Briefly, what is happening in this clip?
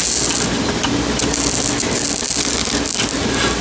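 Solder flux sizzling faintly as a soldering iron melts solder wire onto the pins of a 24-pin DIP socket, in three short hissing spells.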